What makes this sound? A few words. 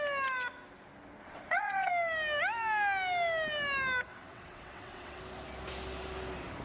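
siren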